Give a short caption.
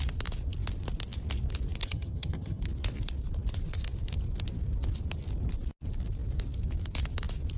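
Wood fire crackling in a fireplace: a steady low rumble under dense snaps and pops.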